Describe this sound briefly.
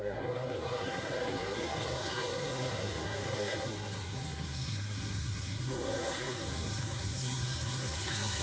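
Multi-tone air horn of a Norfolk Southern freight train's lead diesel locomotive as the train approaches.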